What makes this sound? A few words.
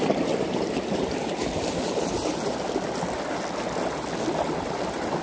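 stream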